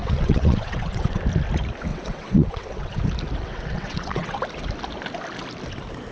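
Wind buffeting the microphone in an uneven low rumble that eases off in the second half, with one short thump about two and a half seconds in.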